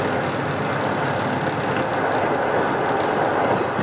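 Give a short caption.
Steady running noise of a locomotive-hauled passenger train, heard from inside the carriage.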